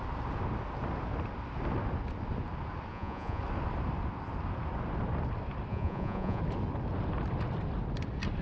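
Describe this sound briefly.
Wind rushing over the microphone on a moving bicycle, with city street traffic underneath.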